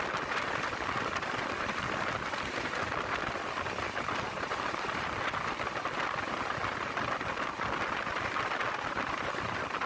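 Passenger train running at speed: a steady rushing noise of wheels on the rails and moving air, with a low rumble underneath and no change throughout.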